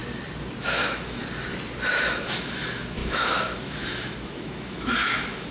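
A woman breathing hard during a lunge exercise: four short, sharp exhalations a second or so apart.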